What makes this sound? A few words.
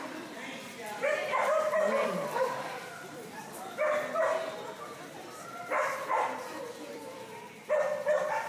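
dog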